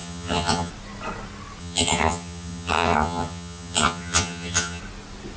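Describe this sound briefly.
Computer mouse clicking, a series of short, irregularly spaced clicks.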